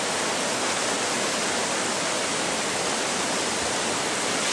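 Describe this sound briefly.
Whitewater river rapids rushing, a loud, steady, even roar of churning water.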